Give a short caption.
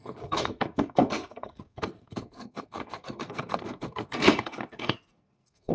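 Metal parts of a Foley saw filer being put together by hand: a threaded steel rod is screwed through a knurled adjusting wheel, and parts are fitted onto the cast-iron frame. Threads and metal surfaces rub with rapid ticking and rasping. The sound comes in spells separated by short pauses.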